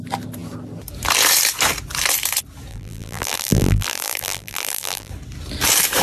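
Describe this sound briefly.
Slime being squeezed, stretched and kneaded by hand, making sticky clicks and small pops.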